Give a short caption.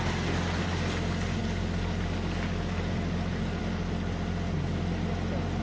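Open canal tour boat's motor running steadily with a low, even hum.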